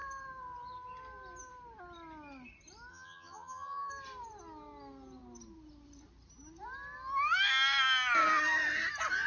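Two domestic cats, an orange tabby and a grey tabby, caterwauling at each other in a standoff: long wavering yowls that sag in pitch, one after another. About seven and a half seconds in one lets out a much louder yowl that rises steeply and turns harsh and screechy.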